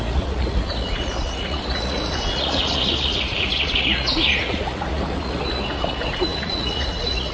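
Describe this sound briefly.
Birds chirping over a steady background wash: short high calls recur throughout.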